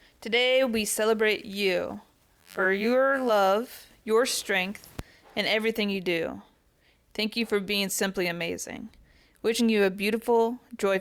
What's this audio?
Speech > Solo speech
Sweet Mother's Day Greeting – Warm and Heartfelt
A warm and heartfelt Mother's Day greeting, perfect for cards, videos, or personal messages. Friendly, loving, and full of positive energy. Script: "Happy Mother’s Day! Today, we celebrate you – for your love, your strength, and everything you do. Thank you for being simply amazing. Wishing you a beautiful, joy-filled day!"
FamilyLove, Gratitude, HappyMothersDay, LoveYouMom, MothersDay, VoiceOver